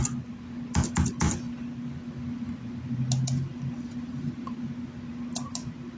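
Computer keyboard keystrokes: a quick run of about five key presses in the first second and a half, typing in a number, then two pairs of single key or mouse clicks later on, over a faint steady hum.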